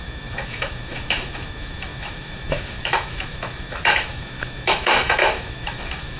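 Scattered clicks and knocks of hard plastic as the parts of a Nerf Vulcan EBF-25 blaster are handled and fitted by hand, about eight in all, irregularly spaced, the sharpest about five seconds in.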